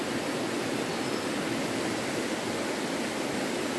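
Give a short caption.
Stream water rushing steadily.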